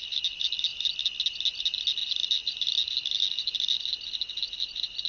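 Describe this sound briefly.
Dense chorus of high, rapidly pulsing animal trills over a steady high-pitched whine.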